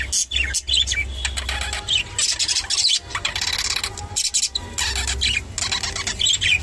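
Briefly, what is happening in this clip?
Budgerigars chattering and warbling in quick, continuous chirps with sharp clicks, the sound of a pair mating.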